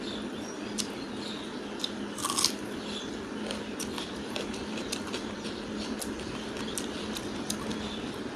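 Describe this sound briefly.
Close-up eating sounds of panta bhat, rice soaked in water: fingers squishing the wet rice in a steel bowl, and chewing and smacking, with scattered short clicks over a steady low background noise.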